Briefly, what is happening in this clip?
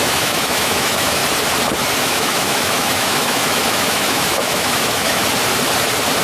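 Steady rushing of water, like rain or a stream, with a few faint clicks. A faint high pulsing chirp runs through the first part.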